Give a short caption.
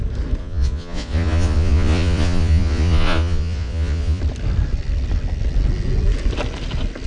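Mountain bike riding fast over a dirt singletrack, recorded on the bike's action camera: a steady rumble of wind buffeting the microphone and tyres on dirt, with occasional sharp knocks and rattles as the bike hits bumps.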